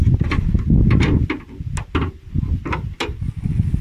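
A Lada Vesta's hood being opened by hand: a string of sharp clicks and knocks from the latch, safety catch, hood panel and prop rod, over a low rumble.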